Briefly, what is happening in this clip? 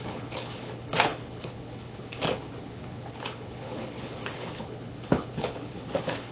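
Irregular clicks, scratches and scrapes of a knife working along packing tape and of hands handling a cardboard shipping box, a few of them sharper than the rest, over a faint steady hum.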